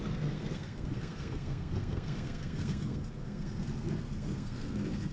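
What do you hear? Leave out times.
Mercedes-Benz city bus driving, heard from inside the passenger cabin: a steady low engine hum and road rumble whose pitch shifts a little as the bus moves through traffic.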